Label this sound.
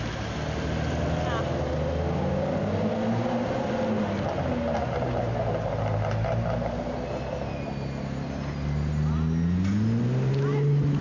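car engine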